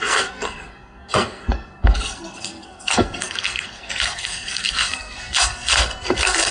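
Clear cellophane wrapper crinkling and crackling as it is torn off a trading-card mini box and the box is opened, in a rapid, irregular run of sharp rustles.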